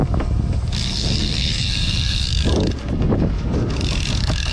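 Steady low rumble of a fishing boat at sea with wind on the microphone, joined by a bright hiss about a second in and again near the end.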